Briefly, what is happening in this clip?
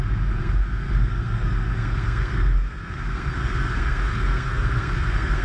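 Jaguar XKR driving on a winding road, heard from its bonnet: steady rumble of wind, tyres and engine.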